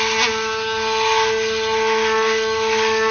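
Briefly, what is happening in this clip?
Braun Series 5 5018s electric foil shaver running with a steady motor hum, its head cutting stubble on the neck and jaw, with a rasping that rises and falls as it is moved across the skin.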